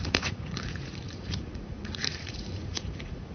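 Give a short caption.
Glossy glitter slime squeezed and stretched by hand.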